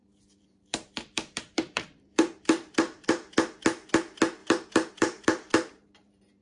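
A quick series of sharp taps, about five a second for some five seconds, with a short break after the first six. It is a piston being tapped down through a homemade band-type ring compressor into the cylinder bore of an engine block, driving the compressed rings into the bore.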